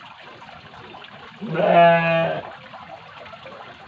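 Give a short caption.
Steady trickle of water at a fishpond.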